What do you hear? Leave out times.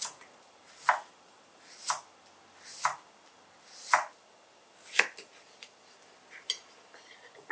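Kitchen knife slicing a cucumber on a wooden cutting board.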